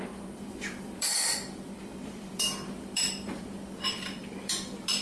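Kitchen utensils and cookware clinking and knocking as food is handled and plated: a longer clatter about a second in, then about six sharp clinks with brief ringing. A steady low hum runs underneath.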